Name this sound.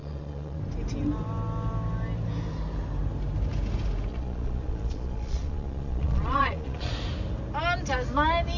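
vehicle engine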